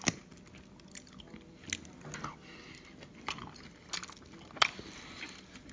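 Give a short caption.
Close-miked eating of a rice burger: wet chewing and mouth smacks with irregular sharp clicks.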